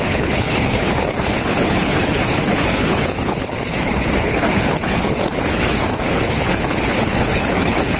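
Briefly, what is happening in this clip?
Loud, steady rush of airflow over the microphone of a camera mounted on an Airwave Calypso hang glider in flight: wind noise from the glider's airspeed.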